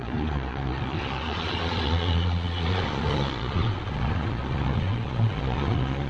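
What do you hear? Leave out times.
Jeepney's diesel engine running, heard from on board, its low drone shifting in pitch a few times as the speed changes.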